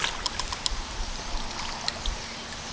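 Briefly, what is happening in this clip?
Hooked fish thrashing at the surface close in.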